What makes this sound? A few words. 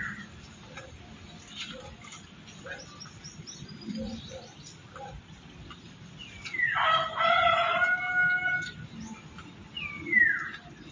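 rooster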